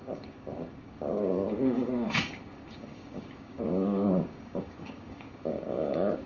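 Chihuahuas growling while play-fighting: three drawn-out growls, starting about a second in, about three and a half seconds in and about five and a half seconds in. A sharp click sounds about two seconds in.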